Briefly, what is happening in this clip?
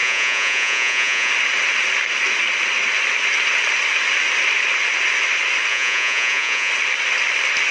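Steady rain, an even hiss with no separate drops or thunder standing out.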